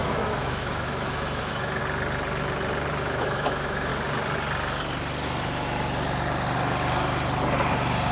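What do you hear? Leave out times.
Engines of a Kioti diesel compact tractor and a riding lawn mower running steadily as the tractor drives off and the mower pulls away.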